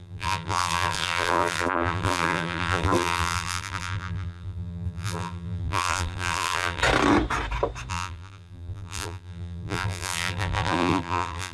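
Pages of a large hardcover book being turned by hand: three rustling page turns about four seconds apart, the first the loudest.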